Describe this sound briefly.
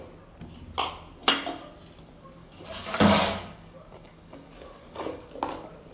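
Close-up chewing of crispy fried shrimp: a few sharp crunches.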